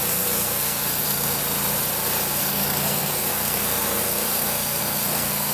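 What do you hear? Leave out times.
Wood-Mizer LT10 portable band sawmill running steadily, its gasoline engine driving the band blade through a pine cant as the saw head is pushed along by hand.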